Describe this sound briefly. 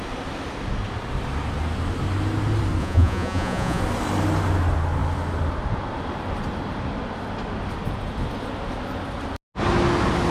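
City street traffic noise.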